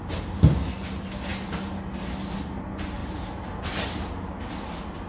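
Household handling noise as someone moves about a room: a single thump about a second in, then soft rustling and shuffling with a faint steady hum.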